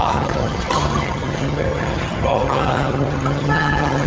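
Tennis racket striking the ball on a clay court: a sharp hit about a second in and another just under three seconds in, with short bursts of voice around them.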